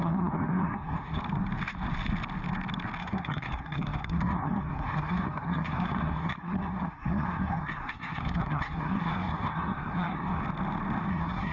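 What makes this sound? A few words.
skis on snow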